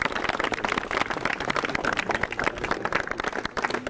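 Applause from a small crowd, many quick overlapping hand claps.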